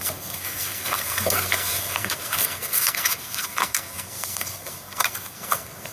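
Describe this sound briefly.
Scattered light clicks and rubbing of a plastic seat belt guide being flexed and worked over the seat belt base by hand.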